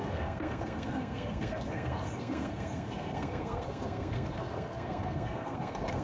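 Indistinct background voices over steady room noise, with one sharp click about half a second in.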